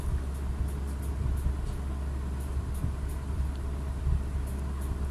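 Steady low mechanical rumble, with faint irregular high ticks over it.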